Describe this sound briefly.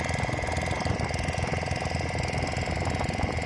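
Fishing boat's engine running steadily, with an even knocking.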